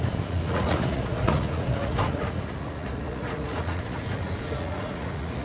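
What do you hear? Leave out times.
Bus cabin noise while driving: the engine and tyres give a steady low rumble.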